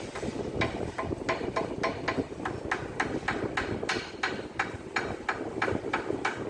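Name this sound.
machine tool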